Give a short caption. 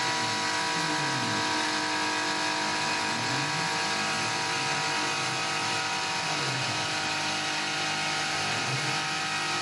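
Tormach PCNC 1100 CNC mill cutting metal with an end mill under flood coolant, following a trochoidal tool path. Steady spindle whine and cutting noise.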